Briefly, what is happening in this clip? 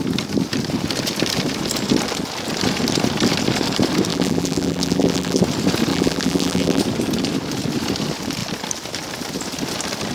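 A Sacco dog wagon pulled by three dogs rolling over a dirt and gravel trail: a steady rumble of wheels on the ground, with the frame rattling in many small clicks, along with the patter of the running dogs' paws.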